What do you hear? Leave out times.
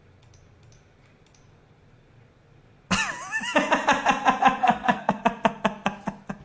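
A man giggling.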